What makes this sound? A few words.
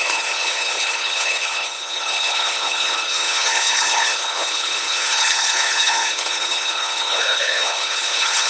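machinery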